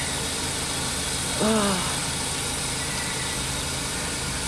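A steady low mechanical hum, like an idling engine or ventilation plant. About two seconds in, a woman's voice makes a short murmur lasting about half a second.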